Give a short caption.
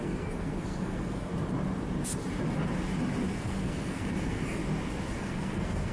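Moscow Metro 81-765 'Moskva' train in motion, heard from inside the passenger car: a steady low running noise of wheels and running gear.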